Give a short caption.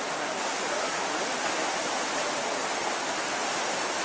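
Whitewater rapids on a canoe slalom course, rushing steadily.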